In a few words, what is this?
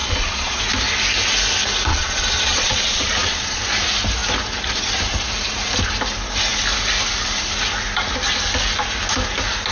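frying meat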